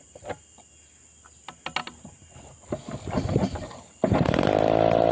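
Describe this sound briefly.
Scattered light scrapes and clicks of a file on a chainsaw chain.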